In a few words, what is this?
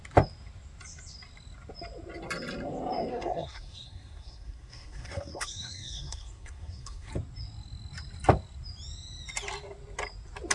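bird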